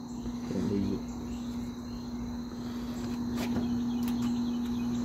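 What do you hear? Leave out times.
Crickets chirping in a steady, continuous high trill.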